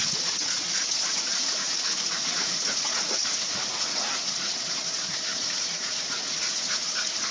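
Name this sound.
dog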